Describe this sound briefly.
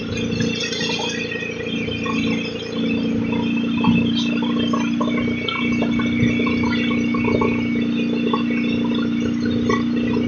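Steady hum of a fishing boat's motor, several pitched tones holding level.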